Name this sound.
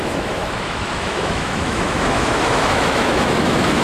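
ocean surf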